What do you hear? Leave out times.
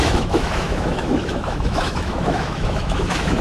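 Wind buffeting the microphone over a choppy sea, with waves splashing against a bamboo-outrigger fishing boat and a few small knocks.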